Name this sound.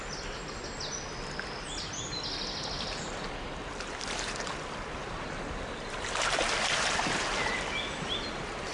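stream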